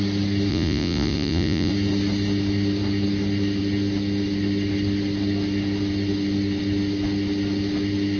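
Sharp (Vestel) ES-GFB7145W washing machine giving a steady electric hum with a faint rush of water behind it. It switches on suddenly and cuts off sharply about a second before the end.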